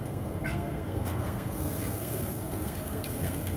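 Oyster omelette frying on a large flat black pan, with a few short scrapes and taps of a metal spatula on the pan. Under it runs a steady low rumble.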